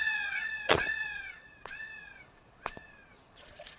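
An animal calling: a run of short, high, arched cries, each about half a second, crowding together at first and then spacing out, with a few sharp clicks among them, the loudest about a second in.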